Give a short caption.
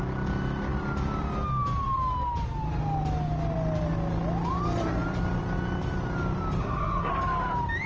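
Police siren wailing.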